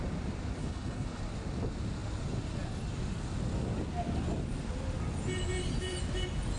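Road traffic with a steady low rumble of passing cars, and a car horn sounding in a run of short toots near the end.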